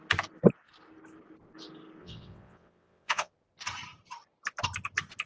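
Computer keyboard typing over an open microphone on a video call: scattered clicks, sparse at first and coming thick and fast near the end.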